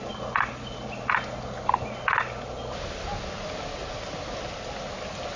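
Forest green tree frog (Zhangixalus arboreus) calling: a run of five short croaks over about three seconds.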